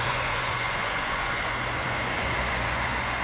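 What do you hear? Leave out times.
Boeing 767-300's twin jet engines at taxi power, a steady loud whine with a high tone over a rushing noise, as the airliner taxis close by after landing.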